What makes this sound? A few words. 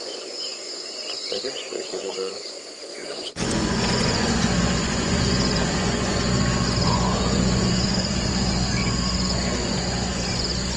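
insects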